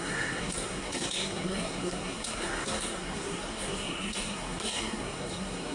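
Oreo biscuit halves dropped by hand into a stainless steel mixer-grinder jar and shifted in a glass bowl: scattered light clicks and taps, several over a few seconds.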